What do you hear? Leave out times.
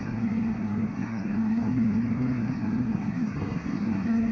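New Holland FX58 forage harvester chopping maize, with a tractor pulling a trailer alongside: a steady machine hum with one strong held tone, growing slightly louder as the machines come nearer.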